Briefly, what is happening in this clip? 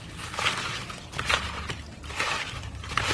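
Hands scrubbing whole eels with salt in a plastic basin to clean them.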